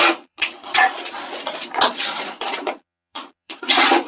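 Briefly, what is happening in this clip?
Short knocks and clatters of a steel ruler, pencil and plywood workpiece being handled on a wooden bench.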